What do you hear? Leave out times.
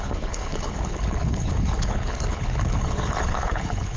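Mountain bike running fast down a rough dirt and gravel singletrack, picked up by a camera mounted on the bike or rider: tyres crunching over stones and the bike rattling and knocking at irregular moments, over a steady low rumble of wind on the microphone.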